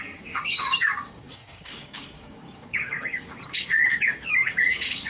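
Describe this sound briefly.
White-rumped shama (murai batu) mating-lure calls: bursts of harsh, rapid chattering notes mixed with a short falling whistle.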